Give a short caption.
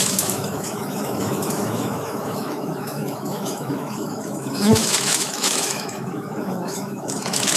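A swarm of giant honeybees buzzing steadily around their comb as it is cut away.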